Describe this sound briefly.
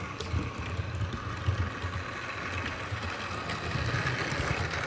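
Model Class 43 train running on the layout track: a steady motor whirr and wheel rumble with a few sharp clicks, growing louder as it comes closer.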